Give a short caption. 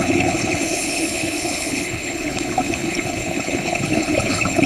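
Scuba breathing heard underwater.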